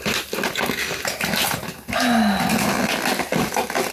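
Plastic LOL Surprise toy packaging being pried and twisted open by hand, with repeated sharp clicks and crinkling, and a rustling stretch in the middle. About two seconds in a short falling grunt of effort is heard.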